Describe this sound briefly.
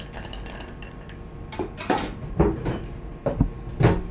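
Metal bar tools, shaker tins and glassware clinking and knocking on a bar counter, with ice stirred in a stemmed glass with a bar spoon.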